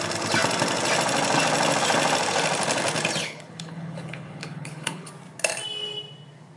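Black belt-driven straight-stitch sewing machine running fast, its needle clattering in a rapid even rhythm as it stitches lace onto fabric. The stitching stops about three seconds in, leaving light clicks from handling the cloth and one sharp click near the end.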